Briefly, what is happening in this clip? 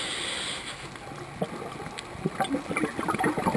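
Open-circuit scuba breathing through a regulator, heard underwater.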